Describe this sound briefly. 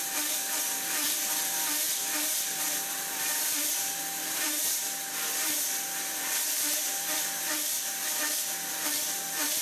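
Metal-cutting band saw running steadily with its blade sawing through a solid metal bar, a steady whine over the hiss of the cut.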